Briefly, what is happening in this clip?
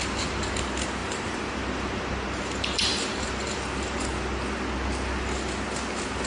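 Small kitchen knife cutting and peeling the skin off a persimmon: faint repeated cutting clicks and scrapes.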